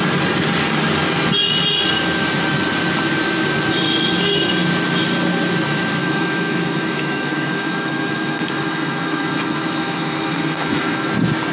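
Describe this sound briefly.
Otter giving a few brief, high-pitched squeaks and chirps over a steady hum.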